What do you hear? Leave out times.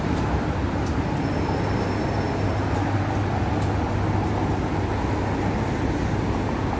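Steady city traffic noise from buses, minibuses and cars running along a busy multi-lane street: a continuous low rumble with no single vehicle standing out.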